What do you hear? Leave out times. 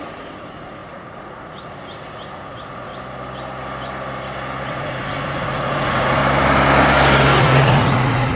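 Motor vehicle engines running on a road, with one vehicle passing close by.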